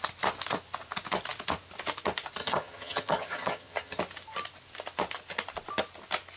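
Plastic wrapping crinkling in irregular sharp crackles, several a second, as a cat plays with and tears at it.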